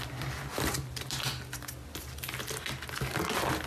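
Plastic photocard binder sleeves crinkling and rustling as the pages are turned by hand, with a few short, sharp clicks scattered through.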